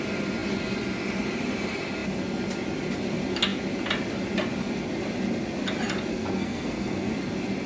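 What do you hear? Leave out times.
Gas forge burner lit and running with a steady rushing noise, heating a knife blade toward hardening temperature.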